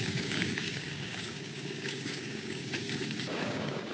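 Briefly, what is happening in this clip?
Mongoose Selous Comp gravel bike rolling along an unpaved path: steady tyre noise with scattered small crunches and clicks from the surface and the bike.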